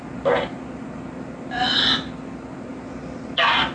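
Spirit box sweeping radio stations: three short bursts of static and garbled radio sound, about half a second, two seconds and three and a half seconds in, over a faint steady hum.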